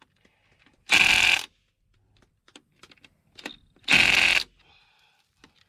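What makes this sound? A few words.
impact driver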